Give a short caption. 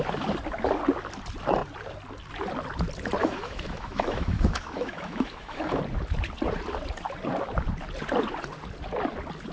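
Double-bladed kayak paddle dipping into calm stream water, stroke after stroke, with irregular splashes and water dripping off the blades.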